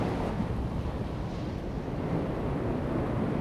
青岐, Lieyu Township - Sound of the waves
Sound of the waves
Zoom H2n MS +XY
福建省, Mainland - Taiwan Border, 4 November 2014, ~12:00